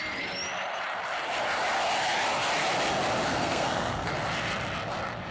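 Single-engine F-16 Fighting Falcon jet making a low flyby: loud rushing jet noise that swells to its loudest about two to four seconds in, then starts to ease off near the end.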